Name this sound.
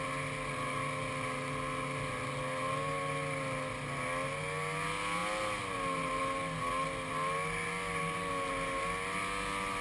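snowmobile engine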